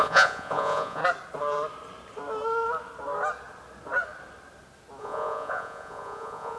flying above my head.
stafsäter recordings.
recorded july, 2008.